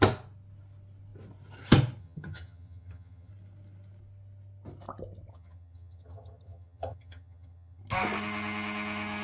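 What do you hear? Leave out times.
Cooking sounds at a pressure cooker on the hob.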